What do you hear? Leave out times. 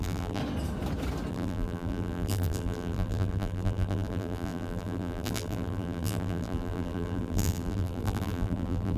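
Ship-to-shore container crane heard from the operator's cab: a steady heavy rumble of the hoist and trolley machinery with repeated clicks and knocks, like rail wheels, as the spreader comes up out of the ship's cell and the trolley travels along the boom to above the quay.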